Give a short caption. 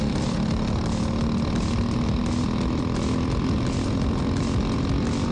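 Briggs & Stratton 206 single-cylinder four-stroke kart engine running loudly at a fairly steady pitch on track.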